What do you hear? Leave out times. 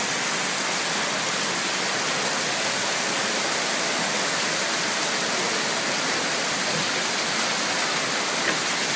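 Steady rain falling on a lake, an even hiss with no let-up.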